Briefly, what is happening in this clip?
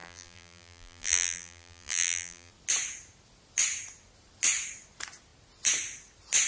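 Scissors snipping through a soft clay dragon-fruit slice.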